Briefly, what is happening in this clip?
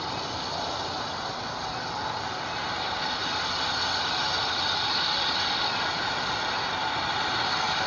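GWR 5600-class 0-6-2 tank locomotive no. 5619 hissing steam from its open cylinder drain cocks as it runs slowly toward the listener.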